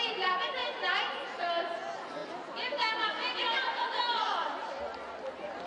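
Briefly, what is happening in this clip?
Women talking into handheld microphones through a PA system in a large hall, with audience chatter underneath.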